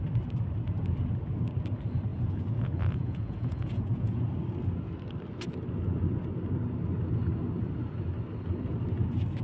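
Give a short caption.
Steady low rumble of a car driving along a road, heard from inside the cabin: engine and tyre noise.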